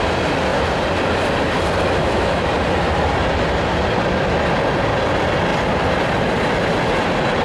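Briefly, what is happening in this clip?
Tank cars of a long freight train rolling past at speed: a steady, loud rumble and rattle of steel wheels on the rails.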